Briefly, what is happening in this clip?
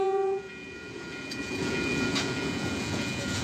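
Level crossing warning bells ringing in a steady repeating pattern throughout.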